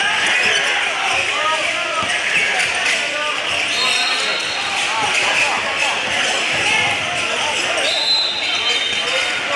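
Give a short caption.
Basketball game on a hardwood gym court: the ball bouncing, sneakers squeaking several times, and players and spectators calling out and talking over one another.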